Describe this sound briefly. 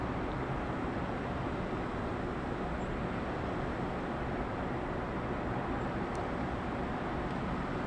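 Steady drone of aircraft ground support machinery running beside a parked airliner-sized turboprop whose engines are off.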